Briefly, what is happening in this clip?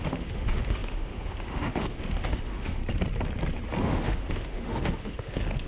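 Mountain bike ridden down a rough, rocky technical trail: tyres rolling over dirt and rock under a constant clatter of knocks and rattles from the bike.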